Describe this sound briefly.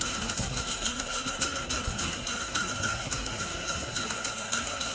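Manual lathe running: a steady mechanical hum with a constant whine from the motor and gearing.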